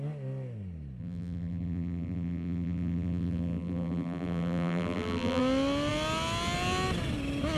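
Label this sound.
motorcycle engine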